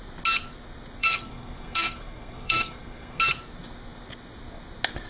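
WL Toys V969 quadcopter's radio transmitter beeping five times, short even beeps about three-quarters of a second apart. Each beep marks a rudder trim step set off by light pressure on the transmitter case, which is pressure-sensitive. A faint click follows near the end.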